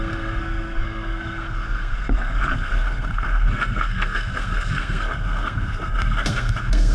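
Sportfishing boat on the move: engine rumble with water rushing along the hull and wind on the microphone. There is a sharp knock about two seconds in and a loud surge of noise near the end.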